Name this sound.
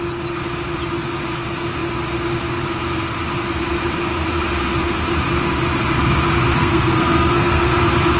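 freight train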